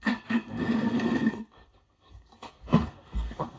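Slurping a drink through a straw from a nearly empty plastic cup: a rough sucking gurgle lasting about a second and a half, followed near the end by a few short, softer sounds.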